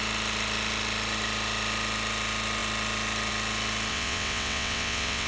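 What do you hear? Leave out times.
Lombardini LDA 520 air-cooled single-cylinder diesel running steadily at idle.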